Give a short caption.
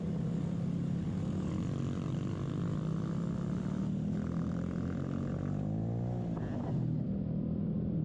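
Vespa automatic scooter's engine, built to the 63 mm big-bore spec and still being run in, running under way.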